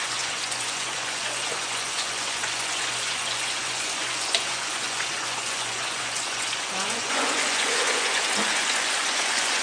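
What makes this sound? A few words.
deep fryer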